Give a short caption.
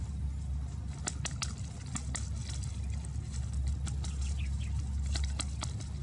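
Crisp clicks and snaps from hands handling leafy twigs and sticks, coming in short clusters of two to six.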